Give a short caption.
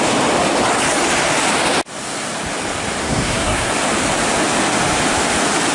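Sea of Azov surf breaking on the shore and washing around rocks.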